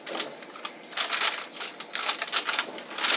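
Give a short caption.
Paper bag being crinkled and rustled as it is handled and opened.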